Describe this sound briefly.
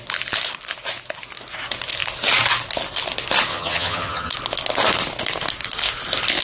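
Foil wrapper of a Pokémon card booster pack crinkling in the hands and being torn open, an irregular run of sharp crackles throughout.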